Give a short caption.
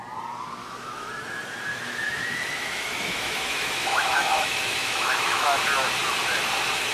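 Jet airliner engines spooling up.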